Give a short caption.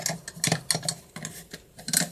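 Metal keys clinking and rattling in a run of sharp clicks.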